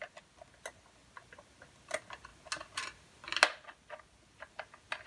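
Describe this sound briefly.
Small Torx screwdriver turning screws out of a plastic appliance housing: a run of irregular light clicks and ticks from the driver bit and the screws.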